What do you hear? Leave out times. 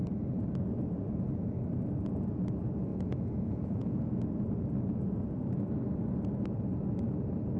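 Steady, loud low rumble of a vehicle in motion, with scattered faint clicks.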